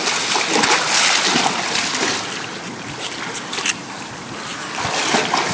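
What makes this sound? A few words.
water splashing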